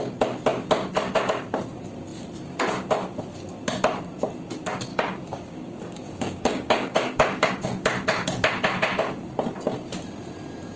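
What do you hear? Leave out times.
Steel cleaver scraping scales off a large fish against a wooden chopping board.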